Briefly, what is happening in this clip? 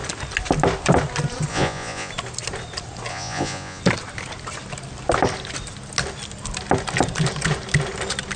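Thin bamboo skewers poking into raw chicken legs and knocking on wooden chopping boards: scattered, irregular taps and clicks.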